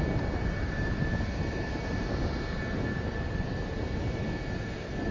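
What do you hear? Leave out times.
F-4EJ Kai Phantom II jets with their J79 turbojets idling on the ground: a steady roar under a constant high whine.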